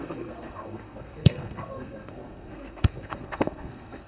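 A football struck during a footnet rally, with sharp thuds from kicks and bounces on the hard court: one about one and a half seconds in, one at about three seconds, and a quick pair just after, over faint distant voices.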